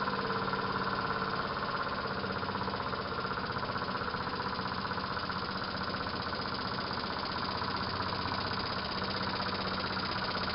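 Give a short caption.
PM Research No. 5 single-cylinder vertical model steam engine running steadily at speed, with a fast, even beat.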